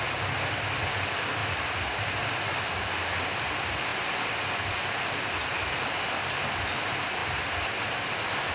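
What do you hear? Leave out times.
Steady rushing noise, like air blowing or heavy rain.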